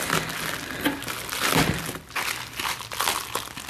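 Plastic bubble wrap crinkling and crackling as hands pull it around a wrapped glass candle jar, with a sharper crackle a little under two seconds in.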